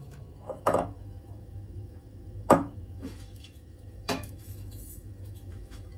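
Three short knocks of kitchenware set down on a stone counter, including a stainless steel plate, the middle knock the loudest, over a faint low hum.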